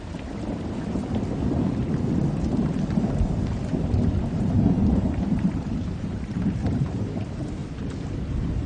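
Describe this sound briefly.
Steady rain falling on puddles.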